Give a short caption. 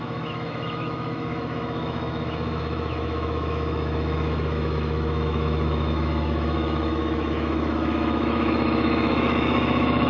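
Diesel locomotive engines of the California Zephyr's cab units running under power.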